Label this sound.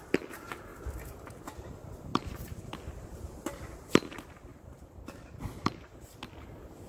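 ball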